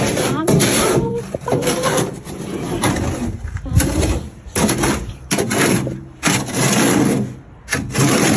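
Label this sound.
shovel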